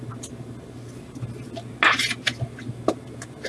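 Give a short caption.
Scattered light clicks and taps.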